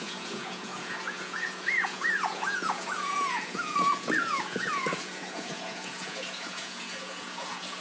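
Bichon Frise puppy whimpering: a string of short, high whines that dip in pitch, mostly in the first half, with a few more near the end.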